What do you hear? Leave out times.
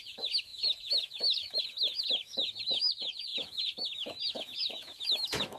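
A brood of chicks peeping rapidly and shrilly while a hen clucks in a steady, low rhythm.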